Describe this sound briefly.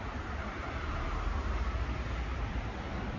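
City road traffic on wet roads.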